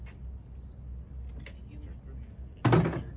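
A short, loud clatter about two and a half seconds in as a metal foam eductor is handled at a fire engine compartment, over a steady low rumble.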